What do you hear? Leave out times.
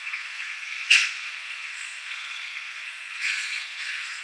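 Birds chirping and calling over a steady outdoor background hiss.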